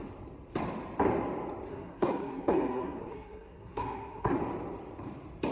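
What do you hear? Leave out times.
Tennis ball hit with a racket against a practice wall, with two-handed backhands.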